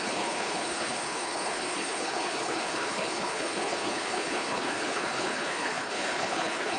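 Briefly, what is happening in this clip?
Boeing 747-400D's four turbofan engines running at taxi power as the airliner taxis past and turns away: a loud, steady jet whine with high ringing tones.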